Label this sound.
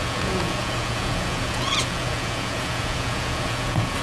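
cat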